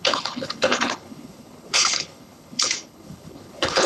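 Computer keyboard typing, faint: a quick run of keystrokes in the first second, then single key presses about a second apart.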